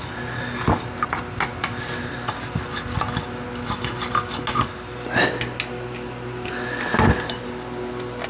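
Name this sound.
scraping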